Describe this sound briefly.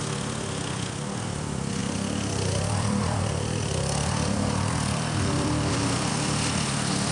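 Powersmart 21-inch push mower's 144cc four-stroke engine being pull-started: a quick run of cranking strokes.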